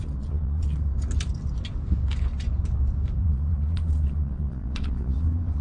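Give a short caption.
Scattered light clicks and small rattles of fishing rods and tackle being handled, over a steady low rumble.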